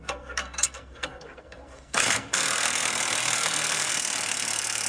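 A few light metal clicks, then about two seconds in a cordless impact wrench fires a short burst and settles into a steady loud hammering, driving a 15/16-inch socket to tighten an anti-sway bar mounting bolt.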